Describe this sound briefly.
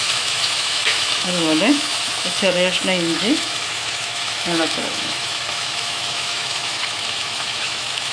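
Chicken chukka frying in an aluminium pot over a medium flame, giving a steady sizzle.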